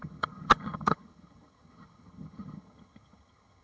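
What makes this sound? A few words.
fishing gear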